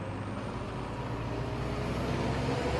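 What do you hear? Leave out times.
Heavy truck driving past on the road.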